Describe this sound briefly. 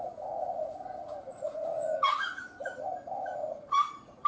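Spotted dove cooing over and over, one low coo phrase after another with only short pauses.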